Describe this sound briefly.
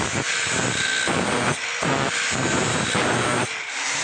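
Angle grinder running with a steady whine, its abrasive disc grinding the rusty steel blade of a pair of tin snips clamped in a vise.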